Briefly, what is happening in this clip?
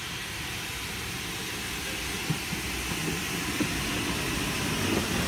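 GWR 5600-class 0-6-2 tank engine No. 5643 running light at low speed.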